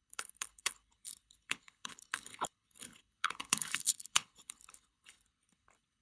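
Crisp crackling and crunching from two pink faceted blocks being worked and squeezed together by hand, a run of sharp irregular crackles that grows busiest about halfway through.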